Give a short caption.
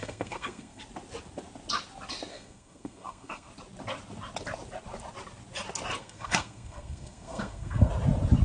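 Two dogs play-wrestling, with about four short bouts of dog vocalizing and scuffling sounds between them. It is rough play that the dogs are enjoying, not a fight.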